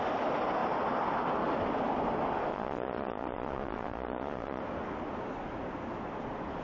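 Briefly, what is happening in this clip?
Traffic passing on a city street.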